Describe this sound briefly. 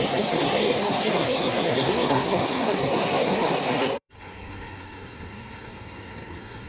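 Stream water rushing over rocks, a loud steady rush.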